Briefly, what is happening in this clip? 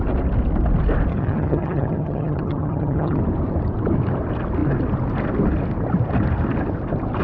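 Seawater splashing and rushing against a surfboard as a surfer paddles it prone, his hands stroking through the water, with wind on the microphone.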